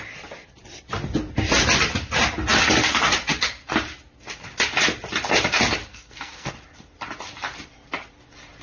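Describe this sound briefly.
A French bulldog chewing and crushing an empty plastic PET water bottle: the plastic crackles and crinkles under its teeth in repeated bursts with short pauses.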